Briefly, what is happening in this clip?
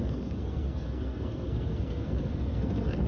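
Tunnel car wash heard from inside the car's cabin: a steady low rumble of the wash brushes and machinery working over the car.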